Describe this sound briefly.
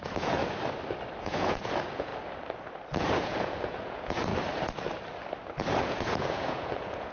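Infinity Fire fireworks battery firing shot after shot.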